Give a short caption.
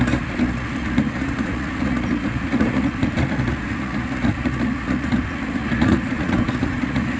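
Electric train running along the track, heard from inside the cab: a steady running rumble with occasional clicks from the wheels.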